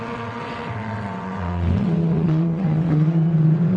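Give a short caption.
Several race car engines revving hard at once, their pitch climbing and dropping with gear changes and throttle.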